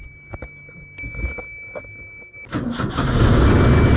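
A boat's engine being started at the wheelhouse panel. A steady high warning tone sounds for about two and a half seconds, then cuts out as the engine cranks and catches about three seconds in. The engine then runs loudly and steadily.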